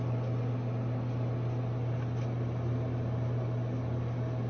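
Steady low mechanical hum with a light hiss, unchanging throughout.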